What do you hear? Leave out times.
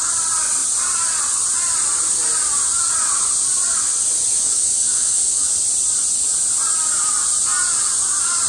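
Outdoor ambience of continuous animal calls.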